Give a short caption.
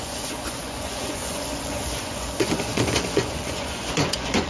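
Long metal spatulas scraping and clanking against a large stainless steel wok as fried rice is stir-fried, over a steady low rumble of the gas wok burner.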